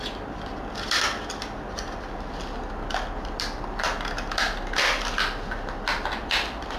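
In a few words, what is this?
airsoft rifle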